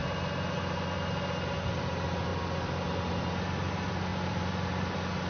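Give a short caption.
Heavy farm machinery engine running steadily at a constant speed.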